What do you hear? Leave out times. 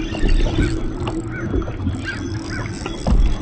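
Lake water lapping against the hull of a fishing boat.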